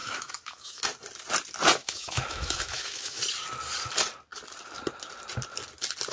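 Adhesive tape being peeled off a cardboard box: a run of crackling rips, the loudest about one and a half seconds in, with a thin squeal coming and going under them.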